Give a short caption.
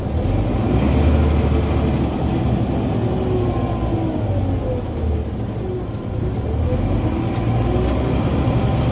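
Scania N94UB OmniCity single-deck bus on the move, heard from inside the passenger saloon.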